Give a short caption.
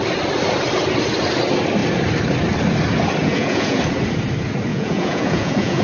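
Diesel-electric locomotive hauling the Cibatu local passenger train passes close by.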